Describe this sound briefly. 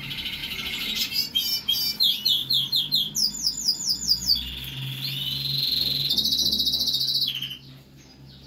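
Caged pet birds chirping and calling, with rapid high trills and whistled notes.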